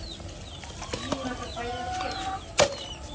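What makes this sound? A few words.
knife chop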